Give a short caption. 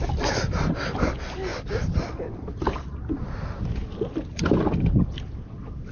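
Steady low rumble of wind and water noise aboard a fishing boat.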